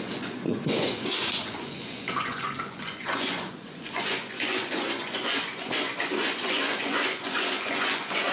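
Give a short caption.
A dog splashing its muzzle in shallow water in a foam cooler, going after small fish: irregular slaps and drips.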